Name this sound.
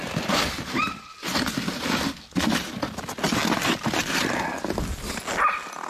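dog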